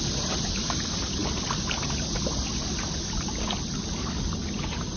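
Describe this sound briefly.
Small river waves lapping and splashing irregularly against a rocky bank, over a steady high hiss.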